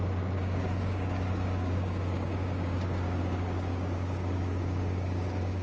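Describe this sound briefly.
Heavy diesel earthmoving machinery running steadily, a deep continuous engine hum with no breaks.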